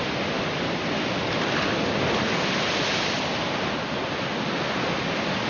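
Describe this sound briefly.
Sea surf washing in steadily on the shore, a continuous noise of breaking waves, with wind buffeting the microphone.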